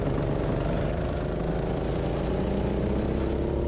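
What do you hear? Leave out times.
Go-kart engine running at speed.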